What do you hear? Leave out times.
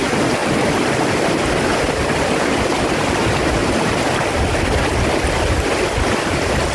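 Rocky mountain stream flowing, a steady, even rush of water.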